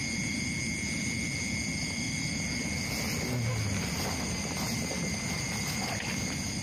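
Night insects, crickets among them, calling in several steady high tones, over a low rustle of movement through grass. A short low thump about halfway through and a sharp click near the end.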